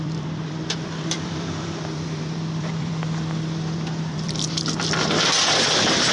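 Flatbed tow truck's engine running steadily with a low hum. About five seconds in, a loud hiss comes in and lasts about two seconds.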